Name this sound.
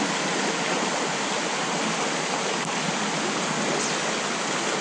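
stream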